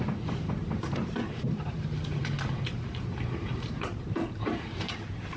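A person chewing a mouthful of food, with scattered wet smacks and clicks of the mouth.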